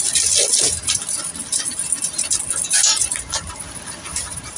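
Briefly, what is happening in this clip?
Guinea pigs rustling through and nibbling dry hay: faint, irregular crackling and rustling with scattered sharper crunches.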